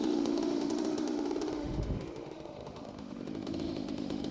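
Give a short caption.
Two-stroke chainsaw idling steadily just after being revved down.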